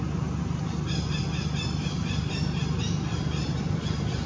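Baby macaque squealing in a rapid series of short, high cries for a couple of seconds, over a steady low rumble.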